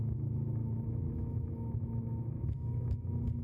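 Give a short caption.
Speedboat engine running steadily under way, a loud low drone, with a few brief sharp knocks over it.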